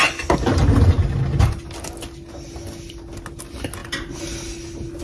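A utensil scraping and knocking against a disposable aluminium foil pan as pizza sauce is spread over slider buns: a cluster of clicks and scrapes in the first two seconds, then only a faint steady hum.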